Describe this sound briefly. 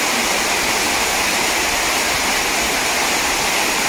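Steady rush of river water pouring over a weir, a constant noise with no breaks.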